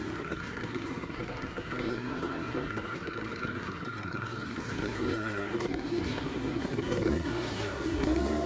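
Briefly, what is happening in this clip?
Enduro dirt bike engines running on a trail ride, the pitch rising and falling as the riders open and close the throttle.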